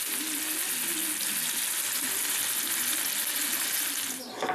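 Trout steaks frying in hot oil in a pan, a steady sizzling hiss with fine crackling. It breaks off near the end with a couple of sharp clicks.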